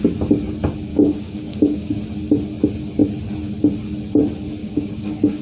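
Marker writing on a whiteboard: a string of sharp knocks, about two a second and unevenly spaced, as the tip strikes the board with each stroke, over a steady hum.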